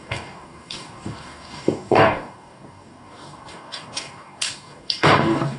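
Dinner-table clatter: small clicks of cutlery on dishes, with two louder, short bursts about two and five seconds in.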